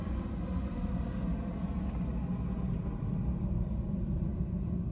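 Steady low rumble of a vehicle, even throughout with no sudden sounds.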